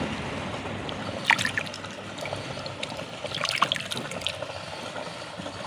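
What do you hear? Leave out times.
Water splashing and sloshing lightly as a hand stirs a shallow goldfish pond among crowding fish.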